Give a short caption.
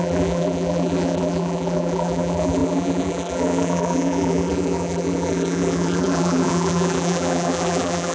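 Turbocharged diesel pickup engine pulling a sled under full load.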